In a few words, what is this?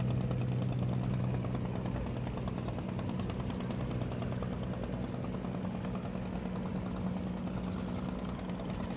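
boat engine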